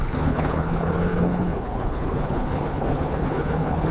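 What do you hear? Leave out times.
Motorcycle engine pulling away through traffic and accelerating up the highway, its pitch climbing steadily and dropping back at gear changes, under heavy wind rush on the helmet-mounted microphone.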